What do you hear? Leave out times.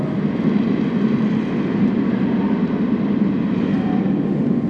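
Granite curling stone rumbling steadily as it slides down the pebbled ice.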